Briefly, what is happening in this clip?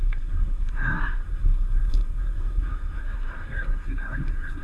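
A man laughs.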